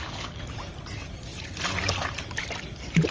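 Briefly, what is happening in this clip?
Water sloshing and splashing against the side of a small boat as a dog paddles close alongside it, with scattered small splashes.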